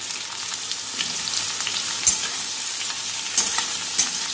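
Chopped onions sizzling steadily as they fry in hot mustard oil and ghee in a metal kadai. A metal spatula stirs them, scraping and clicking against the pan a few times.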